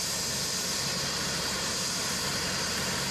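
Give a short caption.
Agusta A109S helicopter's twin turboshaft engines running on the ground: a steady high-pitched turbine whine over a low hum.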